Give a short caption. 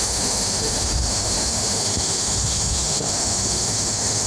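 Steady high-pitched chorus of insects such as crickets, unbroken throughout, over a faint low rush.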